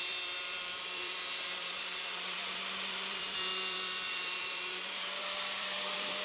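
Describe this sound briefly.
Small corded angle grinder running steadily against the edge of a wooden box, a motor whine over rough grinding noise.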